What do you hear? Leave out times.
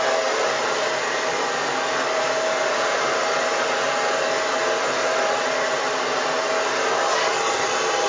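Handheld hair dryer running steadily, blowing on wet hair: a loud, even rush of air with a constant whine.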